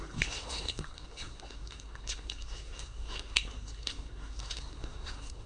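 Close-miked eating sounds: chewing and wet mouth clicks, with fingers squishing water-soaked panta bhat rice, as scattered small wet ticks over a low steady hum. The sound cuts off suddenly just before the end.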